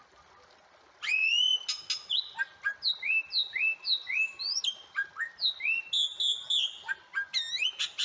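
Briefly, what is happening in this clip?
Bali myna calling: a loud, rapid series of short whistled notes, many sliding up or down in pitch, mixed with a few harsh notes.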